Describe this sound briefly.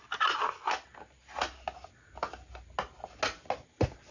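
Hard plastic diamond-painting tray and its cover being handled.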